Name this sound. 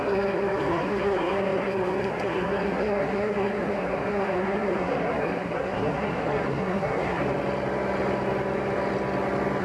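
forwarder engine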